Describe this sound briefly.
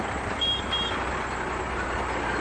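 Road traffic at a level crossing with vehicle horns.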